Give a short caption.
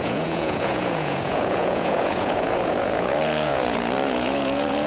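Motocross dirt bike engine revving hard and dropping back again and again.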